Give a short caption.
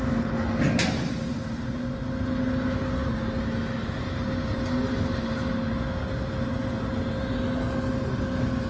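Freight train cars rolling past at a grade crossing: a steady rumble of wheels on rail, with a steady tone running beneath.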